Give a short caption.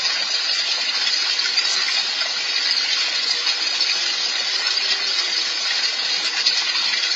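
Steady splashing of water from a small fountain spilling into a backyard pond, heard as an even, faint rush with no change.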